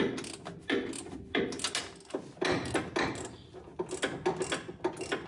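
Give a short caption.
Hand ratchet wrench clicking as a bolt on a steel linkage bracket is done up. A few scattered clicks and knocks come first.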